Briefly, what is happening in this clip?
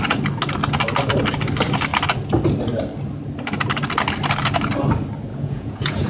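Continuous typing on an i-Rocks Crystal USB keyboard (IK6): a dense, rapid stream of key clicks.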